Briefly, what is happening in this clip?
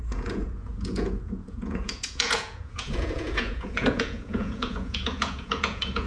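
Irregular metallic clicks, taps and light scraping as a die stock on a freshly threaded steel bar is handled and the drill press chuck holding the bar is undone by hand, over a steady low hum.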